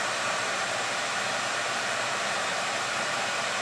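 Steady, unchanging blowing of a hair dryer running on its low fan setting, mixed with the fans of two electric space heaters.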